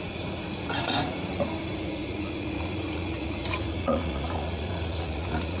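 A metal spatula stirs a watery chicken curry in an aluminium pot, sloshing the broth and clinking against the pot three times over a steady low hum.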